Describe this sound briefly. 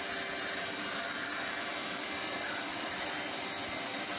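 Shop vac running steadily, a constant rush of air with a high motor whine, as its floor nozzle is pushed over the floor sucking up dryer lint and dust.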